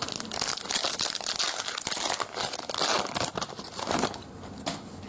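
Foil trading-card pack wrapper crinkling and tearing as it is opened by hand: a dense run of sharp crackles that stops about four seconds in.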